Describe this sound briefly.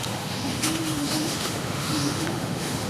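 Outdoor ambience.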